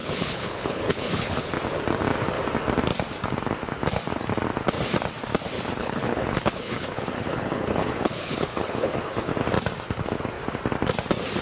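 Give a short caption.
A #WATT Zorro 26-shot consumer fireworks battery (cake) firing. Its shots launch and burst in a dense, unbroken run of sharp pops and bangs.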